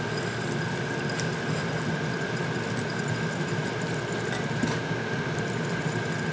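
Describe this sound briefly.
A whisk stirring a little olive oil with spices in a glass bowl: soft, steady liquid swishing. A thin, steady high hum sits underneath.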